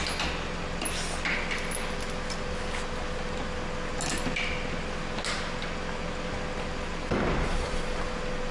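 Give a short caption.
Metal clicks and clinks from a trailer being hitched to a car's tow bar: chain and coupler being handled.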